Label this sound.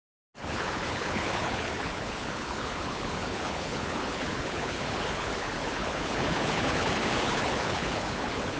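ocean waves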